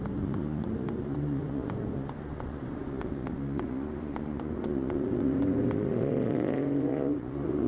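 Road traffic at a busy intersection, with one vehicle's engine accelerating: its pitch climbs for a few seconds, dips about seven seconds in, then climbs again. Faint, evenly spaced ticks run through it.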